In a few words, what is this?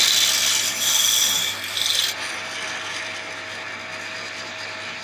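bench grinder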